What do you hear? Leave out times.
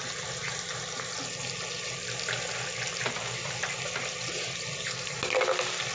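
Sautéed garlic, onion and tomato sizzling faintly in a metal pot while fresh green mussels in their shells are put in.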